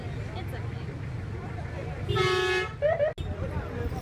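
A vehicle horn sounds one steady blast of about half a second, midway through, over the continuous low rumble of a vehicle driving along a busy street.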